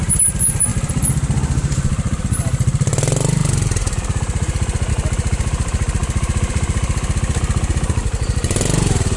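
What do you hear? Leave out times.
Trials motorcycle engine running at low revs and blipped repeatedly in short bursts of throttle as the bike picks its way over rocks and a log, with a few sharp spikes of sound along the way.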